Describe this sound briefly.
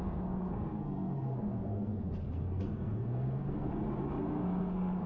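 Electric go-kart's motor whining as it drives around the track.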